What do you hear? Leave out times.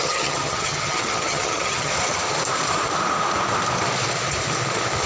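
Heavy typhoon rain falling: a steady hiss with scattered small clicks of drops.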